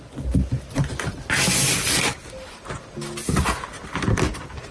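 Hands handling a hardcover sketchbook: fingernails tapping and rubbing on the cover with a few soft knocks, a brief rustle of paper, then its pages flipping as the book is opened.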